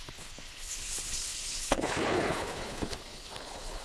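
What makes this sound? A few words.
firecracker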